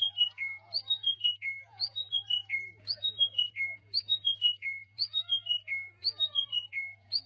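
A small brown songbird singing the same short phrase over and over, about once a second: roughly six clear whistled notes, each lower than the last.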